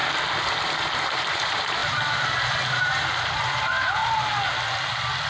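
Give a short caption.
Thin potato slices deep-frying in hot oil, sizzling and bubbling steadily.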